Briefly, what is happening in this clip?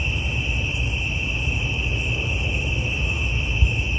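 A chorus of crickets making one continuous, even high-pitched trill, with a faint low rumble underneath.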